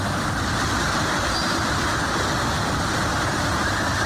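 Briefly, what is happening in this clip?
Typhoon-force wind and driving rain: a loud, steady rushing noise with no let-up, the wind buffeting the microphone into a low, uneven rumble.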